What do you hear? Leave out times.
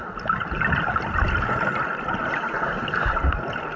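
Underwater sound of scuba breathing through a regulator.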